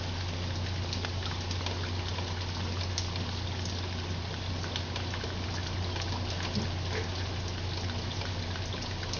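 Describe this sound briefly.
Steady background hiss with a low, even hum underneath and a few faint scattered ticks.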